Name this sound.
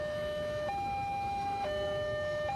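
crossing alarm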